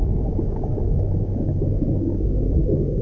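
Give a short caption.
Water churning and air bubbling around a helicopter underwater escape trainer cabin as it floods and capsizes, heard through an underwater camera: a steady, muffled low rumble.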